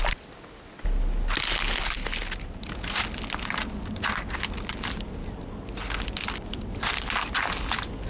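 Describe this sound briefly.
Footsteps crunching on a dry forest floor of pine needles and dead bracken: irregular steps.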